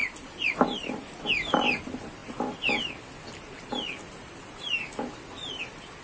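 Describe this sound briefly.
Chickens clucking now and then among many short, high, falling peeps that keep coming, the sound of a hen with chicks.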